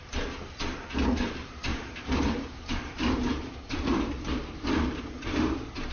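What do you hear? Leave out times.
Steam locomotive.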